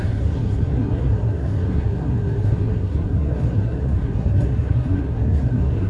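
Steady low background rumble with a faint, steady high whine over it.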